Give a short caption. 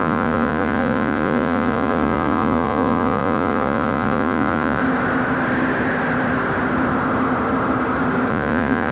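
Steady, loud rush of air past a BASE jumper tumbling in freefall, with a steady low hum beneath it.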